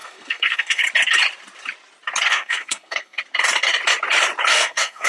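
Metal shopping cart rattling and clattering as it is pushed along, in uneven bursts with a short lull about two seconds in.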